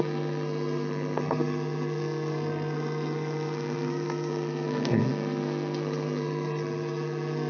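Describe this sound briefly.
Steady electrical hum made of several even tones in the recording, with a few short sharp clicks scattered through it: computer mouse clicks and keystrokes while code is edited.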